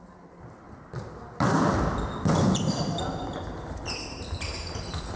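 Volleyball struck hard twice, about one and a half seconds in and again under a second later, each hit echoing in the sports hall, followed by short high squeaks of sports shoes on the hall floor.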